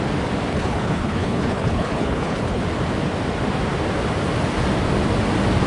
Lüdao Township, Taitung County - sound of the waves
On the coast next to the announcement, Tide and Wave, Traffic Sound
Zoom H2n MS+XY
Taitung County, Taiwan, 30 October 2014, 15:40